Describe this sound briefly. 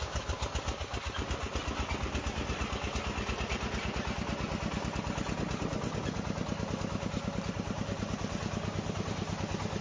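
Công nông farm truck's single-cylinder diesel engine chugging steadily with a rapid, even beat as it pulls a load of sand along a lane.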